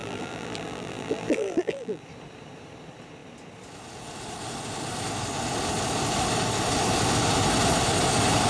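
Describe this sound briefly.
A hot-air balloon's propane burner firing.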